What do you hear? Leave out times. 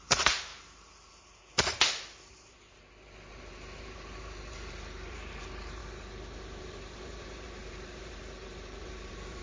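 A Roman candle firing.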